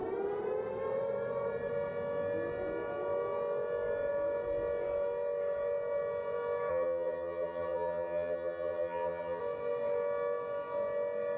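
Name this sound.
siren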